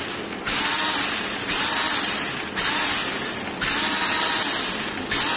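Electric drive motors and gearboxes of a 4×4 RC rock-crawler toy car whirring as all four wheels spin in the air. It comes in about six throttle bursts of roughly a second each, the whine rising and falling in pitch within each burst.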